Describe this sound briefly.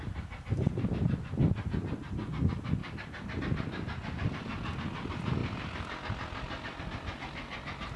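Steam locomotive hauling a passenger train, its exhaust chuffing in an even rhythm as it draws nearer.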